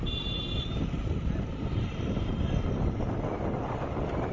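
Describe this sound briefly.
Steady road-traffic rumble with wind buffeting the microphone while riding along a city street.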